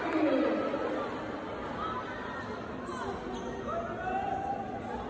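Indistinct chatter and shouted calls echoing in a large sports hall, with a falling shout at the start and a long drawn-out call about four seconds in.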